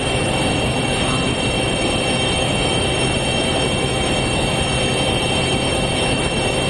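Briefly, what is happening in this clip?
Steady drone of an FPV model plane's electric motor and propeller, with wind rushing past, heard from the camera on board the plane. It holds several steady tones throughout.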